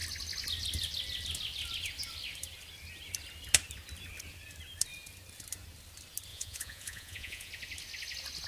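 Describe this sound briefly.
Firewood burning in a campfire, crackling with scattered sharp pops.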